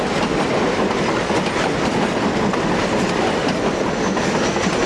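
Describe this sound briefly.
Freight train of open-top hopper cars rolling past close by, its steel wheels running steadily over the rails.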